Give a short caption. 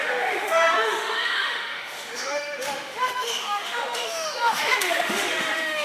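Basketball game on a hardwood gym floor: the ball bouncing, sneakers squeaking in short curving squeals, and indistinct voices calling out, all echoing in the large gym.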